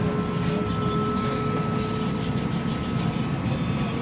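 Interior running noise of an Alstom Citadis Dualis tram-train under way: a steady low rumble with a faint steady whine above it.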